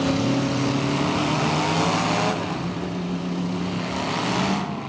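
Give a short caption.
Several demolition-derby pickup trucks' engines revving hard at once, their pitches rising and falling over one another as they accelerate and back up.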